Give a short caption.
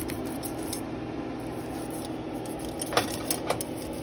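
Ornate metal drawer-pull backplates clinking lightly against each other a few times as they are scrubbed and moved about on a towel.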